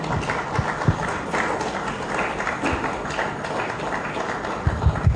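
Audience applauding, a steady patter of clapping, with a few low thumps near the end.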